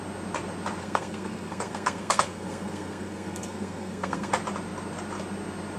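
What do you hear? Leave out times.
Computer keyboard typing: irregular runs of keystrokes as shell commands are typed, over a steady background hum.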